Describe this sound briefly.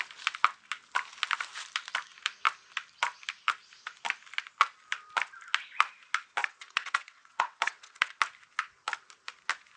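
A cat sharpening its claws on an interlocking foam floor mat.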